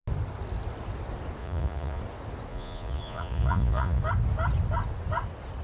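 A run of about seven turkey yelps, each breaking from a low note to a higher one, starting about halfway through. Underneath is a steady low rumble of wind on the microphone, with faint high songbird chirps.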